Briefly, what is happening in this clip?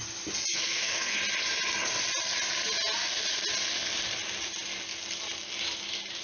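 Hot, wet drained spaghetti tipped back into the empty pot on the stove, sizzling and hissing as it hits the hot pot.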